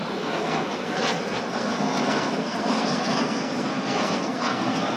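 Avro Vulcan bomber's four Rolls-Royce Olympus turbojets running as the aircraft flies past overhead: a steady, loud jet noise.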